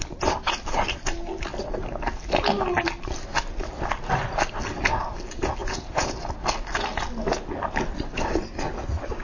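Close-miked wet chewing and lip-smacking of fatty braised pork belly, with many quick sticky clicks and smacks.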